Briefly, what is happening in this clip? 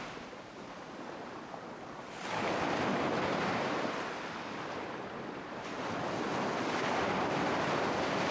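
Ocean surf.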